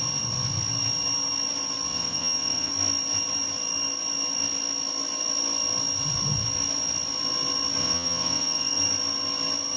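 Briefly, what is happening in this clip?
Ryobi electric pressure washer running steadily, its motor and pump giving a constant high-pitched whine over the hiss of the water jet striking concrete.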